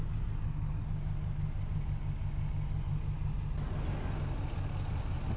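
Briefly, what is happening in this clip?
Toyota GR86's 2.4-litre flat-four with a straight-piped exhaust idling steadily.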